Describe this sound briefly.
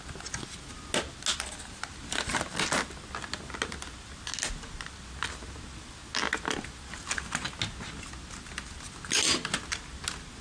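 Handling noise from unpacking a hair clipper: paper booklet pages rustling, and plastic packaging crinkling and clicking, in scattered short rustles and taps. The clipper's motor is not running.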